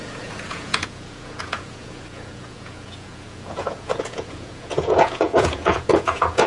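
Small plastic clicks and taps from handling a wall clock: the hands pressed onto the spindle, then the clear plastic cover pressed and snapped into the bezel. A few scattered clicks at first, then a quick run of clicks and knocks in the last few seconds, the loudest near the end.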